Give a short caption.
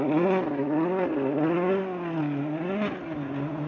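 Rally car engines running hard on a special stage.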